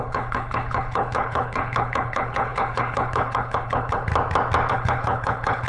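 Nakiri vegetable knife rapidly slicing a bell pepper into strips on a wooden cutting board: a steady, even run of about six blade strikes on the board a second. The blade bites through the pepper's skin without bouncing, the sign of a sharp edge.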